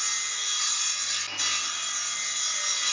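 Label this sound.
table saw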